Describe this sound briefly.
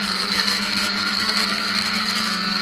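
SK450KK2 quadcopter's electric motors and propellers droning in flight, heard from the keycam on its frame. The pitch wavers up and down as the throttle changes.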